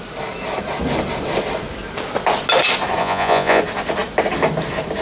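Pencil scratching on a plywood plank template as marks are drawn. There are a few short strokes in the middle, the strongest about two and a half seconds in.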